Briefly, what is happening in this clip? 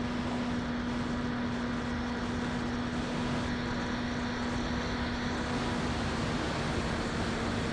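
Electric D2826-6 2200kv outrunner motor and 8x6 propeller of a Bixler 1.1 foam RC plane in cruising flight: a steady hum whose pitch sinks slightly a couple of times, over a heavy rush of wind.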